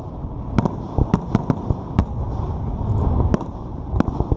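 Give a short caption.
Aerial fireworks bursting in a dense, continuous barrage.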